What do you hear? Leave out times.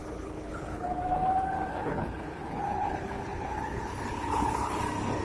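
Go-kart engine running at speed.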